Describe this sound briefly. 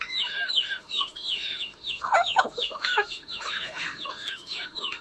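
Farmyard chickens calling.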